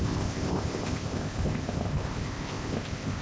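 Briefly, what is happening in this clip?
Muddy water rushing and churning through a breach in a beaver dam as the dammed channel drains.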